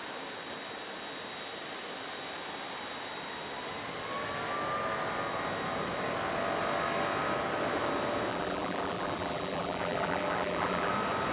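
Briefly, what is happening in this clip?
Jet airliner engines running.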